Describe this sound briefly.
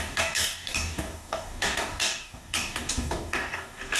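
Ratchet-head torque wrench clicking in irregular runs of strokes as transmission valve body bolts are run down to about 100 inch-pounds.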